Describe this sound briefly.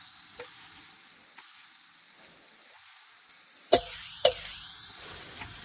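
Kitchen knife slicing mushrooms on a wooden chopping board: scattered short taps.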